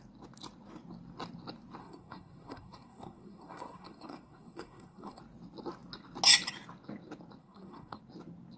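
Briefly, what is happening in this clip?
Close-up chewing of a mouthful of rice and sautéed bitter gourd with egg: soft wet mouth clicks and smacks throughout.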